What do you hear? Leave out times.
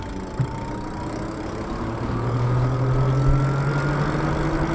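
Lyric Graffiti electric bike's motor whining while riding.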